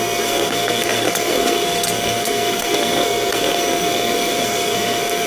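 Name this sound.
machine hum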